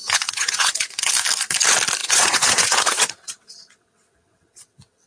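Foil wrapper of a trading-card pack being torn open and crinkled by hand, a dense crackling for about three seconds that stops abruptly.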